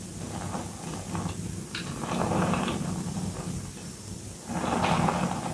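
Hands crushing and mashing crumbly reformed gym chalk in a bowl of loose chalk powder: soft crunching and powdery rustling, swelling louder about two and a half seconds in and again near the end.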